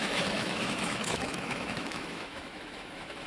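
Wagons of a model goods train rolling along the track, the wheels clicking over the rail joints. The sound drops about two seconds in as the train moves away.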